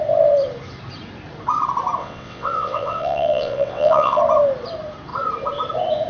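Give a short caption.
Caged doves cooing, a zebra dove (perkutut) among them: short bubbling coo phrases repeat again and again, with several birds calling in turn.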